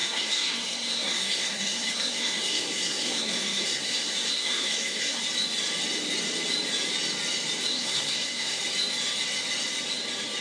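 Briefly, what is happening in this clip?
Mill City 1 kg drum coffee roaster running: a dense, steady whir with a high, constant whine, starting abruptly.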